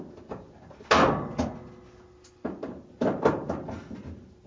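Knocks and clatter of a drain hose being worked back onto a top-load washer's pump. A loud thunk about a second in rings on briefly, and several smaller knocks follow.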